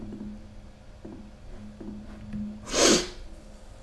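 A man's short, sharp burst of breath through the nose, a sneeze or snort, about three seconds in. It sounds over faint clicks and a low steady hum.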